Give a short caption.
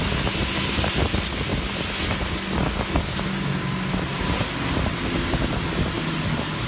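City bus driving through traffic, heard from aboard: a steady low engine rumble with road and traffic noise, and a thin steady whine running through it.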